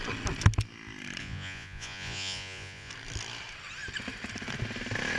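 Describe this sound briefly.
Motocross bike's engine heard from on board, revving hard and rising and falling in pitch through gear changes and throttle on and off, with short knocks from the bike over the rough track.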